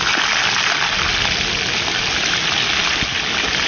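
Hot oil sizzling steadily in a disco cowboy wok over a propane burner, a dense, even crackle of deep frying.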